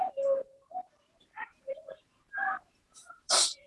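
A person sneezing once, sharply, near the end, after a few faint murmured words.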